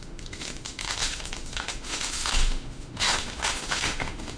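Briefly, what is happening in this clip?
Plastic-foil trading card pack wrappers being torn open and crinkled by hand in irregular rustling bursts.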